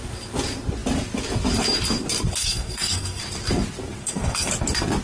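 A small plastic ball toy with a feather tail knocking and rolling over a hardwood floor as a cat bats at it: faint, irregular light taps and clatters.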